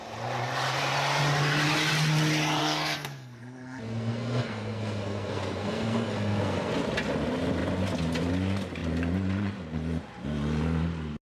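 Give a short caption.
Small off-road race car's engine at high revs as it passes on a dirt track.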